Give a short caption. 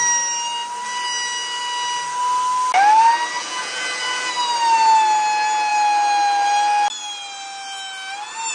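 Table-mounted router spinning a bearing-guided bit, cutting the edge of a wooden ring, with a steady high whine.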